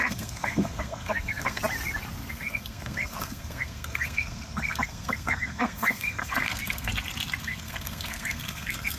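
A small group of domestic ducks quacking and chattering: two louder quacks right at the start, then many short, soft calls in quick succession.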